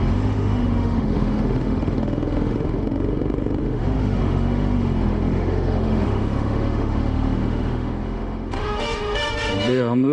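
A Benelli TRK 502X's parallel-twin engine runs on the move, with steady wind and road noise. Near the end a vehicle horn sounds for about a second.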